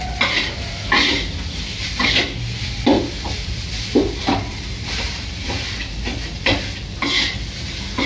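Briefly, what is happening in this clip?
A spatula scraping and knocking irregularly against a wok as fried rice is stir-fried, with a sizzle underneath.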